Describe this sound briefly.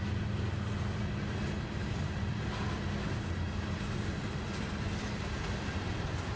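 Freight train of covered hoppers and tank cars rolling past close by: a steady rumble of steel wheels on the rails.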